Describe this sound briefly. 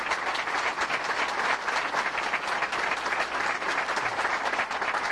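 Audience applauding: many hands clapping together in sustained, steady applause.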